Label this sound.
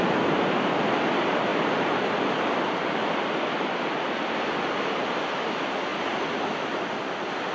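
ocean waves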